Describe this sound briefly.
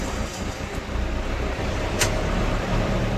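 A motor vehicle engine running.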